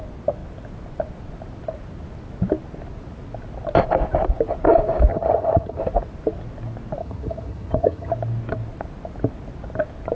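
Underwater sound picked up by a submerged camera: scattered small clicks and knocks, with a louder flurry of knocks about four to six seconds in.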